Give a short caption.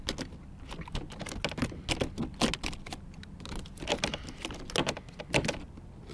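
Irregular knocks and clatters on a plastic fishing kayak as a hooked sheepshead is hoisted aboard and thrashes against the hull and gear, with a steady low rumble of wind on the microphone.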